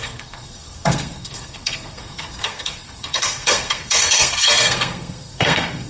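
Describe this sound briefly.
Small metal clicks and taps of a 7/16 open-end wrench and an Allen wrench working a 1/4-20 bolt on a throttle linkage rod.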